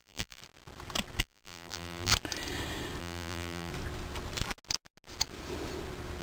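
Hobby knife blade scraping and picking at the corroded solder joint and hardened potting on an old Maytag engine ignition coil, in short scratchy strokes and clicks over a faint steady hum.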